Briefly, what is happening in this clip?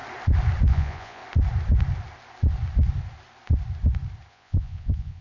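Heartbeat sound.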